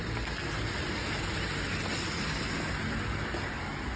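Passing road traffic: a vehicle's noise hiss swells about two seconds in and fades again.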